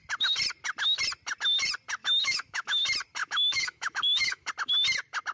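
Grey francolin calling loudly: a run of harsh, ringing notes repeated about twice a second, which stops abruptly at the end.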